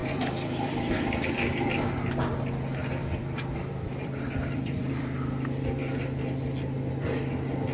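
Building-site noise: a steady low machine hum, with scattered clicks and knocks of masons' tools and a few distant voices.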